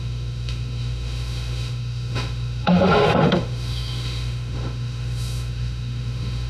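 A steady low hum in a small room. About two and a half seconds in comes one short, loud bump of hands handling things on a wooden table, lasting under a second.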